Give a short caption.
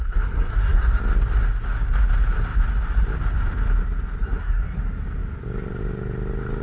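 KTM 990 SMT's V-twin engine running on the move.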